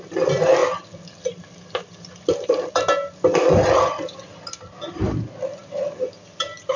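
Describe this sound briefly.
A slotted steel spoon stirring sliced onions frying in oil in an aluminium pot, scraping and clinking against the pot in irregular bursts.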